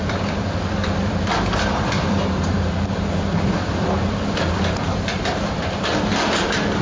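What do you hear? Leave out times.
Heavy diesel engines of a Cat excavator and dump trucks running steadily.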